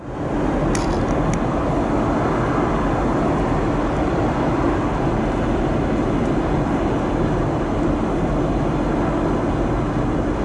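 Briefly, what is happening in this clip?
Steady road noise of a car being driven on a highway, heard from inside the cabin: tyre rumble and engine hum.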